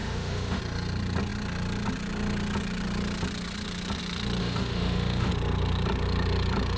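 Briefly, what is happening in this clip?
Oscillating spindle sander running, its abrasive drum sanding a wooden board along a curve: a steady motor hum under the hiss of sandpaper on wood.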